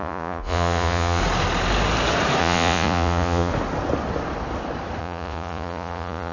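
A Royal Mail delivery van drives over the level crossing and away, its engine and tyres loudest for about three seconds and then fading, over a steady low engine hum. The sound changes suddenly about half a second in.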